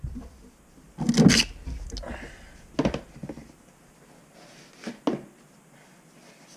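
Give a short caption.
Intermittent rustles and knocks of someone putting on running shoes on a tiled floor and picking up in-ear headphones from a table.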